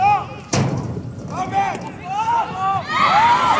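Football players shouting short calls to each other across the pitch, with a single sharp thump about half a second in. From about two and a half seconds in several voices shout at once, louder.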